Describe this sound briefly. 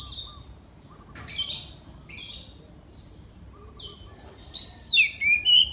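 Oriental magpie-robin singing.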